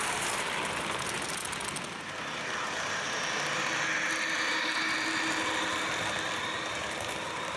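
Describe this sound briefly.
A Gauge 1 model train running along the layout track, a steady rolling noise with a run of light clicks in the latter half, over steady background noise.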